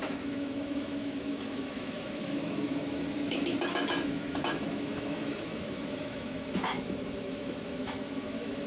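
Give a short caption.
Food-truck cooking: metal utensils clanking and scraping against pans in scattered knocks.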